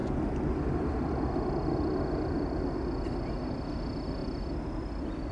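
Steady low rumble of the Airbus A330-300's Rolls-Royce Trent 700 engines as the jet climbs away after takeoff, fading near the end.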